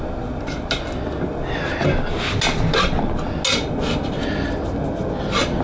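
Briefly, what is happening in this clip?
Cast-iron drill press casting and steel pillar being handled and slid together: scattered metal clinks, scrapes and knocks.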